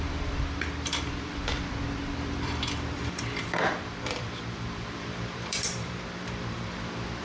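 Small clicks and clinks of hand tools and metal parts being handled while wiring traffic-signal bulb sockets, with one louder clank about three and a half seconds in, over a steady low hum.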